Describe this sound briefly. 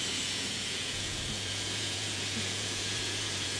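Steady hiss with a low hum: workshop room noise.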